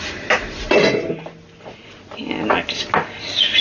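A spatula scraping and knocking against a glass bowl as thick cake batter is pushed down and spread, with a few sharp taps. The loudest knock comes about a second in and rings briefly.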